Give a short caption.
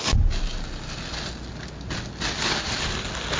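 Plastic cling wrap crinkling as it is handled and laid over dough balls on a countertop.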